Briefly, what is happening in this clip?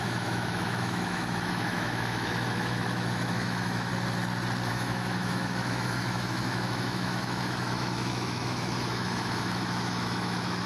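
Diesel tractor engines, a Massey Ferguson among them, running hard together as they pull and push a heavily loaded sugarcane trolley: a steady, loud, low drone that holds constant throughout.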